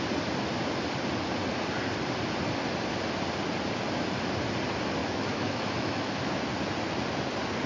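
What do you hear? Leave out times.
Steady rushing of a fast mountain river tumbling over rocks, an even white-water roar with no breaks.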